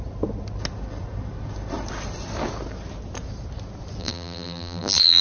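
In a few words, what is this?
firecracker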